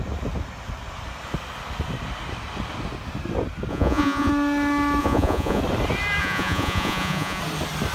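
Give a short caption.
Cabover semi-truck, a Freightliner Argosy hauling a car-carrier trailer, running as it turns and pulls past.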